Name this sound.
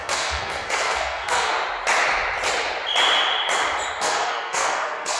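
clapping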